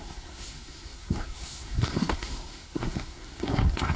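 Hiker's footsteps on a rocky mountain trail: irregular scuffs and knocks in small clusters, with low rumbling handling noise from the handheld phone.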